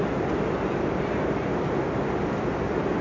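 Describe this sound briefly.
Steady in-flight cabin noise inside a Boeing 747-400: an even rush of airflow and engine noise, unchanging throughout.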